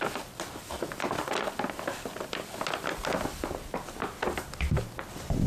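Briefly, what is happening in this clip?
A cat playing inside a paper shopping bag: the stiff paper crackles and rustles in quick, irregular crinkles.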